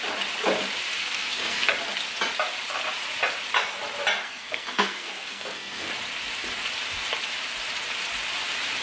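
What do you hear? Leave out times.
Prawns frying in butter in a wok: a steady sizzling hiss.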